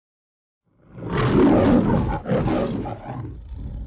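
The MGM logo's lion roaring: a loud roar starting about a second in, a break, a second roar, then softer growls that fade out.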